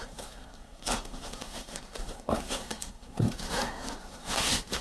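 Plastic wrapping crinkling and rustling as it is pulled off a monitor stand base, with three short sharp clicks in between.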